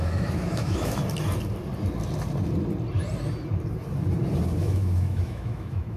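Traxxas Maxx RC monster truck, electric on a 3S LiPo battery, driving on a dirt track: its motor whines up in pitch as it accelerates, about half a second in and again around two and a half seconds in, over a low choppy rumble.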